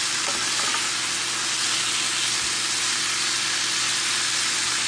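Chicken gizzards sizzling steadily in hot oil in a nonstick frying pan as they sauté, with a couple of light scrapes of a wooden spoon in the first second.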